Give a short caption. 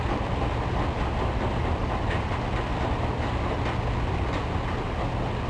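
Steady heavy rain falling, an even rushing hiss with faint scattered drip ticks.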